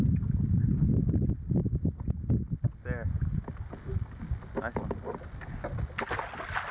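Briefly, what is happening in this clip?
Wind noise on the microphone and water against a small boat's hull, with scattered clicks and knocks from handling gear.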